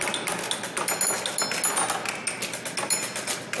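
A sound-art cabinet of wooden card-catalogue drawers playing with several drawers open at once: small objects inside are tapped and rattled by little magnetic units, giving many quick clicks and rattles with short high pings among them.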